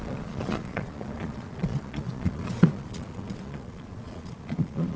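Scattered light clicks and knocks of a windshield wiper arm being wiggled by hand off its pivot shaft, with a few closer-spaced clicks near the end as it comes loose.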